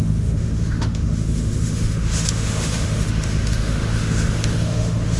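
A motor running steadily with a low, even hum, with a few faint clicks over it.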